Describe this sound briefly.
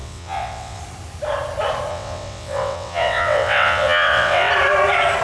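A pack of beagles baying as they run a rabbit's track, several voices overlapping.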